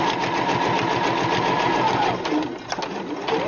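Domestic sewing machine stitching a seam on a long basting stitch, running fast, then slowing with a falling whine and stopping about two seconds in. It starts again briefly near the end, the whine rising and falling.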